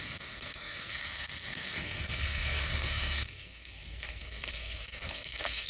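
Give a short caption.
Steaks sizzling on a wire grill over glowing wood embers, with a few sharp crackling pops.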